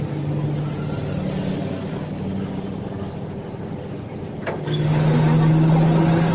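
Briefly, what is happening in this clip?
Machinery running with a steady hum.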